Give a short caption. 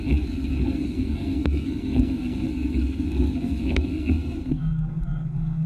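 Outboard motor on a small skiff running steadily, with a few sharp knocks in the first part.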